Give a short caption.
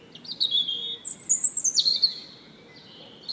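Songbirds singing: a run of short, varied chirping phrases with brief pauses between them.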